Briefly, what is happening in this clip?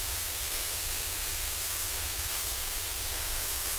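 Loud, steady static hiss with a constant low hum underneath, unchanging throughout.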